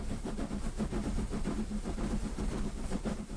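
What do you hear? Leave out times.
Southern Railway S15 class 4-6-0 steam locomotive working hard up a steep incline: a steady, loud mix of its exhaust and the train's wheels running on the rails.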